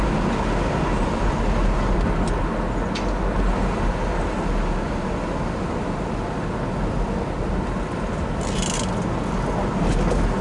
We do it every day until it seems we can do it in our sleep. Yet propelling 3,200 lbs of steel down the road at 60 mph is hardly something you'd want the people around you to be doing in their sleep.
Of all the soundscapes I've made, this one is a bit of a cheat. I found that a single commute on an average day is very, very boring (and thank goodness for that). The vast majority of cars on the road today are remarkably quiet and nondescript. It is the rare dumptruck or Harley that is even distinguishable, and they're usually hurtling past you in the next lane rather than waiting patiently to be recorded. So this soundscape was assembled from several trips, with windows up and windows down, on the highways and byways, morning and evening commutes. Several hours of raw tape was edited down to just 27 minutes of "highlights."
And I still didn't capture a single good crash.
Major elements:
* Getting into my truck (Mazda B-2200, 1989, red)
* Opening the garage door
13 September 1999, ~07:00